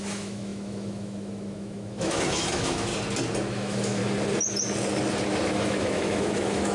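A traction elevator car with a steady low hum. About two seconds in its doors slide open and the louder station noise comes in, with a brief click and squeak a couple of seconds later.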